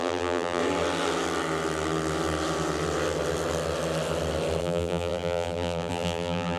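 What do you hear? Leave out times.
Speedway bikes' 500 cc single-cylinder engines racing round the track, their note rising and falling as they go through the bends and down the straights.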